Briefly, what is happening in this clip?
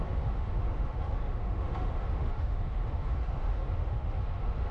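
Steady rush of wind on the microphone with road noise, as heard while riding a bicycle.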